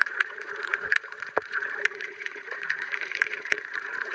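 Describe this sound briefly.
Muffled water sloshing and gurgling picked up by a camera held underwater over a coral reef.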